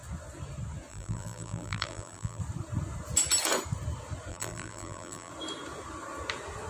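Metal hand tools clicking and clinking against the open cylinder head and rocker arms of a Honda Dio scooter engine: a few single clicks, with a louder cluster of clinks about halfway through, over a steady low hum.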